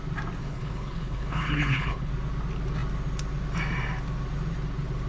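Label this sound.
ratchet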